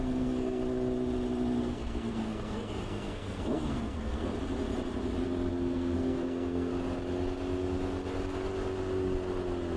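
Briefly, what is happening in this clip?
Inline-four superbike engine running at steady riding revs under a haze of wind and road noise.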